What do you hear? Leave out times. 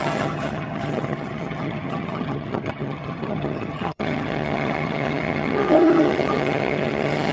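Diesel locomotives running steadily past on the line, with wheel squeal now and then.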